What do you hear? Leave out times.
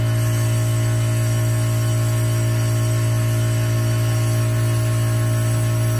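Dental suction unit (saliva ejector) running with a steady low hum.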